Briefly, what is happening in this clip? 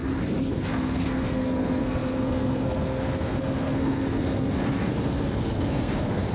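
Sport motorcycle engine running at a steady cruise, a continuous hum whose pitch drifts slightly up and down, under loud wind rush on the microphone.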